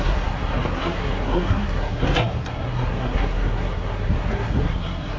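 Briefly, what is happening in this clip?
Fishing boat's engine running with a steady low hum, under wind buffeting the microphone and sea noise.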